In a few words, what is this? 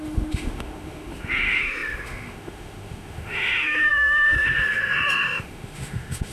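cat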